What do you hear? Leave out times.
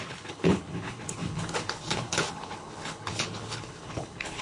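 A deck of oracle cards being hand-shuffled: scattered soft clicks and slaps of cards.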